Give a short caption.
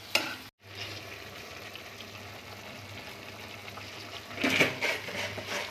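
Metal ladle stirring and scraping through a steel kadhai of vegetable sabzi, with scattered clinks of metal on metal over a faint steady sizzle.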